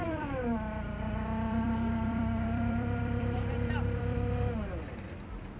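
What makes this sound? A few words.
car engine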